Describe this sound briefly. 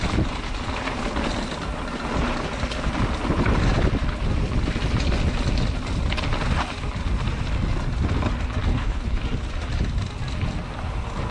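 Wind buffeting the microphone of a Canyon Lux mountain bike being ridden along a dirt trail, with frequent small knocks and rattles from the bike over the rough ground.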